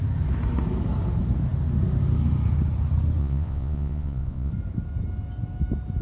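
Steady low outdoor rumble with a few soft knocks, and a faint tone that slides slowly down in pitch in the second half.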